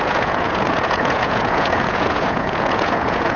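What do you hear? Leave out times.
Mountain bike rolling down a gravel forest road: steady tyre noise on the loose surface with small rattles and knocks from the bike, and wind rushing over the handlebar-mounted camera's microphone.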